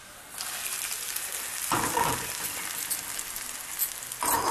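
Hot ghee with fried cashews sizzling as it is poured from the pan onto idli batter, starting about half a second in, with a light knock about two seconds in.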